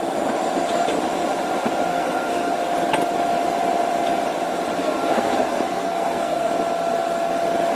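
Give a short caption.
Electric train running, heard from the driver's cab: a steady rumble that grows louder as it picks up speed.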